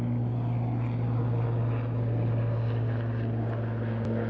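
Helicopter M-JCBA flying overhead, a loud, steady low drone of its rotors and engines.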